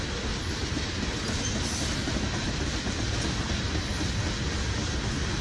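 Steel wheels of a freight train of ethanol tank cars rolling past on the rails: a steady, loud rumble.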